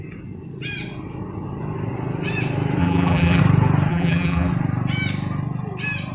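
A bird calls over and over, short sharp calls about once a second, over a low rumble that swells and fades, loudest about three and a half seconds in.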